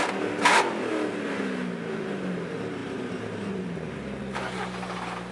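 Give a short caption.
Modified Chevrolet Corvette Z06's V8, heard at its quad exhaust, revved several times and settling back to a steady idle between blips.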